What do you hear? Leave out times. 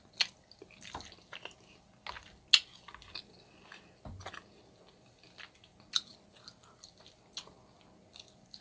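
Close-up mouth sounds of a person biting and chewing meat off ribs, with irregular sharp clicks and smacks throughout.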